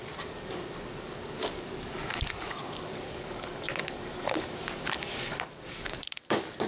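Handling noise of a handheld camera being moved and brushed against fabric: faint rustling with a scattering of sharp clicks and taps.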